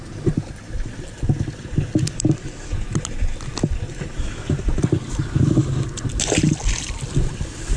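Wind buffeting the microphone in uneven low rumbling gusts, with a few sharp clicks and taps of handling, the loudest about six and a half seconds in.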